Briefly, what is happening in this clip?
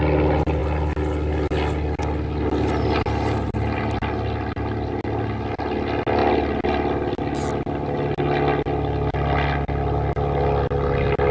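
A steady engine drone whose pitch drifts slowly up and down.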